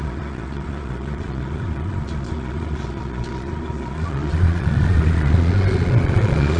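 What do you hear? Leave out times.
Detroit Diesel Series 50 four-cylinder diesel of a New Flyer D40LF bus, heard from inside the cabin, running at a steady low speed.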